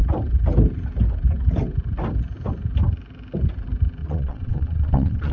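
Wind rumbling on the microphone, with irregular small splashes and knocks of lake water against the side of a small metal jon boat as a jugline is hauled in by hand. The wind eases about halfway through.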